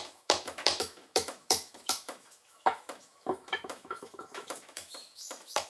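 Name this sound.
hammer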